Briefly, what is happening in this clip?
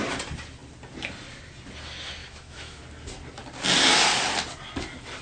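Handling noise as a desk is lifted out of its cardboard box: scattered knocks and rubs.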